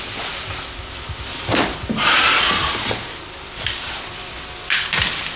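Clothing rustling as a work coat is taken off and hung on a wall hook, with a few sharp clicks of the hanger and hook, the loudest a little under two seconds in and about five seconds in.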